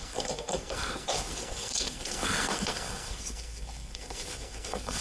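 Scattered sharp clicks and knocks of hands handling a BMW Connected Ride phone cradle on a motorcycle's cockpit mount, the loudest about a second in.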